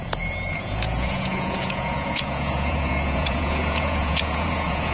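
A steady, low engine-like hum sets in about a second in, with a few sharp clicks over it.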